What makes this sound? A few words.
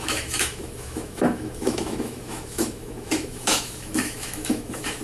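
clicks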